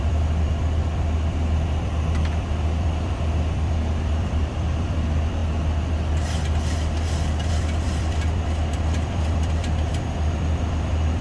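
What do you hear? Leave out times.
Steady low drone of airflow and engine noise on the flight deck of a Boeing 737-800 in flight.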